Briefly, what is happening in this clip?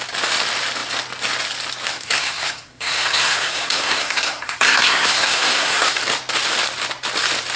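Aluminium foil crinkling and crumpling as it is folded and pressed tightly around a brisket, with a few short pauses.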